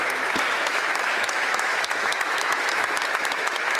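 Audience applauding: many hands clapping steadily, a dense continuous patter.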